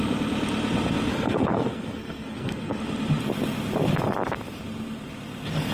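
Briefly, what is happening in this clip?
JCB 3CX backhoe loader's diesel engine running, its pitch stepping up and down as the backhoe arm is worked, with a few sharp knocks.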